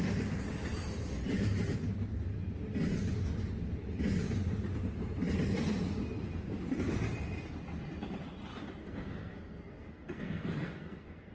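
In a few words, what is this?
freight train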